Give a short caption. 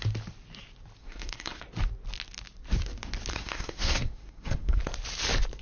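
Hands stretching, folding and pressing a large mass of slime, which gives irregular sticky crackles and pops.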